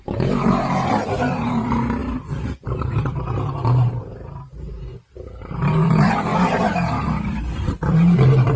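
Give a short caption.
Lion roaring: a series of deep, loud roars with short pauses between, the later ones shorter.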